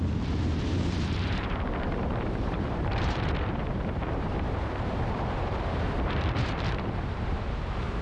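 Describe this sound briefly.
Wind buffeting the skydiver's camera microphone while descending under an open parachute: a loud, continuous rushing roar with a heavy low rumble, swelling and easing in gusts.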